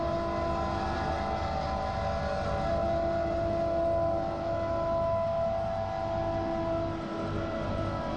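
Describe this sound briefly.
Kuba TK03 motorcycle's small air-cooled single-cylinder engine, upgraded from 50 cc to 200 cc, running steadily at idle with a steady whine over it.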